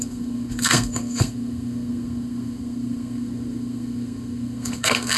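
Handling noises from plastic-wrapped food trays: two short clicks about a second in, then a longer crinkling rustle near the end, over a steady low hum.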